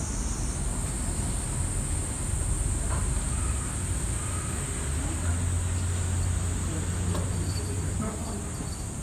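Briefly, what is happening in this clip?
Cicadas droning in the summer trees: a steady, high-pitched buzz, over a low rumble.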